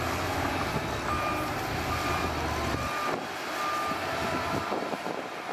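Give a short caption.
Shantui DH17C2 crawler bulldozer's diesel engine running steadily under load while pushing dirt.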